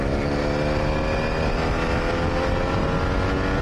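Benelli TNT 300 parallel-twin with an aftermarket SC Project exhaust, under way and accelerating in gear. The exhaust note climbs steadily in pitch and is loud.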